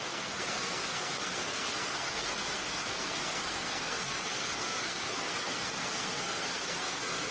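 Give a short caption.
Water of a small creek running over rocks.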